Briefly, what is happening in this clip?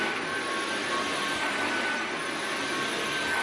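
Cordless stick vacuum cleaner running as it is pushed over carpet: a steady motor whine over a rushing hiss of suction, holding an even level.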